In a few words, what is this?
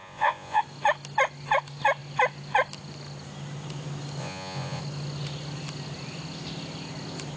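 turkey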